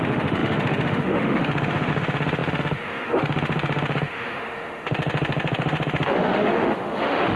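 Automatic weapons fire. There are several long bursts of rapid shots with short pauses between them, then denser, overlapping firing over the last few seconds.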